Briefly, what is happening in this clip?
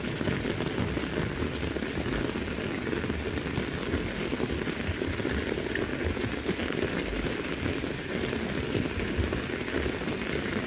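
Very heavy rain falling steadily, an even, unbroken hiss of drops.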